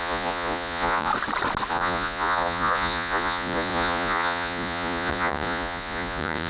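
Small water splashes and scattered light knocks and clicks around a kayak while a hooked fish is handled, with some wind on the microphone.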